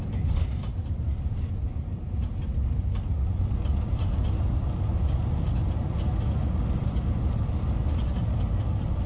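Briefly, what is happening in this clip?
Steady low rumble of an Airbus A350's Rolls-Royce Trent XWB engines and airflow heard inside the cabin, with scattered light clicks and rattles.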